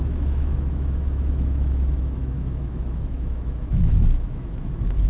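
Car cabin noise while driving: a steady low engine and tyre rumble, with a short thump about three and a half seconds in.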